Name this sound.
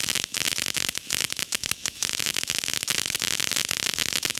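firework fountain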